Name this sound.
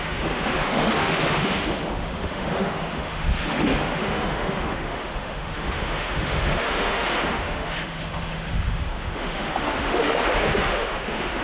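waves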